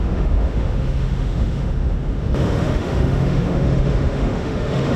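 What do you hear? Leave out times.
Center-console boat running at speed: outboard engines humming under the rush of water off the hull and wake, with wind buffeting the microphone.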